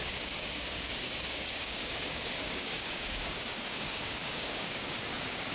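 Sea surf washing against the rocks below, a steady rushing noise.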